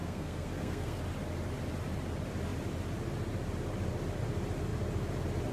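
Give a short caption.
Passenger boat under way.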